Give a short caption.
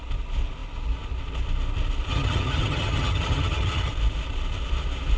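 A motorbike riding steadily along a road: the engine runs evenly under heavy wind rumble on the microphone.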